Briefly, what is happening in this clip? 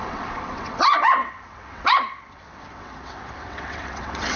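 Puppies play-fighting, giving short, high-pitched barks.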